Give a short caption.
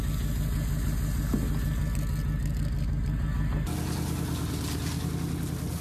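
An engine running steadily with an even, fast low pulse, while water gushes and splashes onto the ground.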